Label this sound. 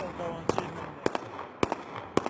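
bang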